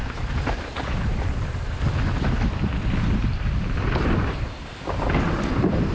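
Wind buffeting an action camera's microphone on a downhill mountain bike ridden at speed, with a low rumble from the tyres over dirt and wooden boardwalk slats and scattered rattling knocks from the bike. The rumble briefly drops about four and a half seconds in.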